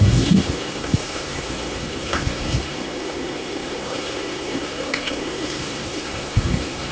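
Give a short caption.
Chicken pieces frying in a shallow iron pan over a wood fire, stirred with a slotted metal ladle: scattered light clicks of the ladle against the pan.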